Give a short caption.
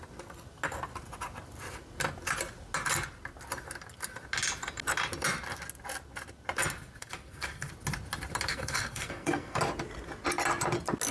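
Bolts and aluminium mounting brackets clicking and clinking as they are fitted to a solar panel's frame, with a socket wrench ratcheting.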